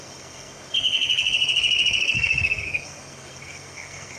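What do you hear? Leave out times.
White-throated kingfisher calling.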